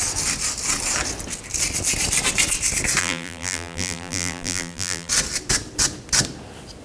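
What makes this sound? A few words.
wire brush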